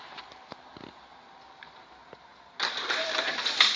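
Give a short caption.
Level-crossing equipment giving a steady whine while the barriers move.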